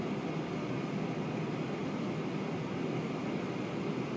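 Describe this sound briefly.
Train running noise heard from inside a locomotive cab.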